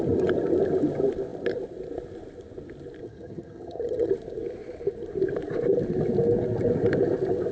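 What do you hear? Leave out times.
Scuba regulator exhaust bubbles heard underwater.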